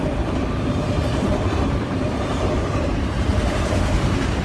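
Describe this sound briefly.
Freight cars of a long mixed freight train rolling steadily past: a continuous rumble and clatter of steel wheels on the rails.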